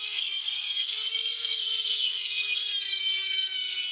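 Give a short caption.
Dremel rotary tool with a cutoff wheel whining at speed, its pitch sagging under load as the wheel cuts into a metal tube.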